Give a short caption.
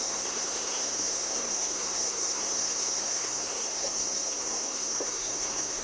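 Shallow river rushing over a gravel riffle.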